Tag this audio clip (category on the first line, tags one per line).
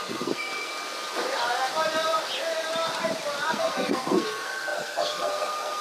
Soundscapes > Urban
america
asuncion
birds
chime
field
guarani
neighborhood
paraguay
recording
south